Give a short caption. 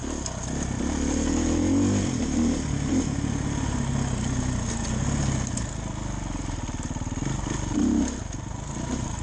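Motorcycle engine running at varying throttle, rising and falling in pitch with repeated short blips of revving as the bike works along a rough trail. Rushing wind noise comes in underneath.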